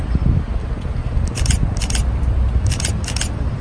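Wind rumbling on the microphone, with four short, high, scratchy snips in two pairs near the middle.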